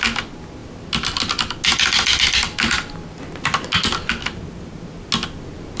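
Typing on a computer keyboard in short bursts of rapid key clicks, with quiet gaps between bursts; the densest run comes about two seconds in.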